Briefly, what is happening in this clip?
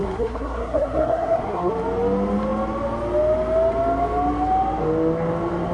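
Osaka Metro 66 series subway train accelerating: the traction inverter's whine rises in pitch as several stacked tones.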